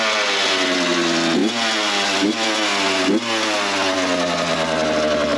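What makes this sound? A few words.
dirt bike engine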